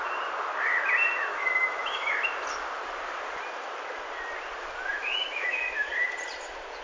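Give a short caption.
Small birds chirping and twittering, many short notes, over a steady outdoor background rush.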